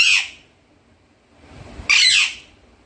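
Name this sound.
parakeet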